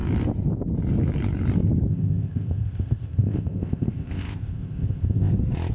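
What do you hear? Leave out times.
Kawasaki KLX dirt bike's single-cylinder four-stroke engine, bored up to 170cc, running hard under throttle with revs rising and falling through the gears.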